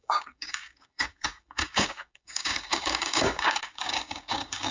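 Packing tape on a cardboard box being slit open with a small hand tool: a run of short scratches and clicks, turning into denser scraping and tearing about halfway through.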